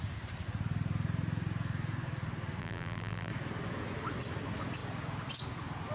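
A small engine running steadily, a low hum that grows louder about half a second in. Near the end come three short, high chirps about half a second apart, each falling in pitch.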